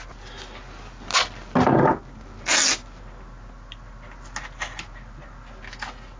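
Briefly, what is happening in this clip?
Hands working a cardboard box wrapped in tape: scattered taps, knocks and crinkles of cardboard.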